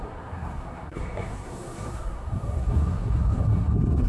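Low vehicle rumble with a steady high whine, swelling over the last second or so.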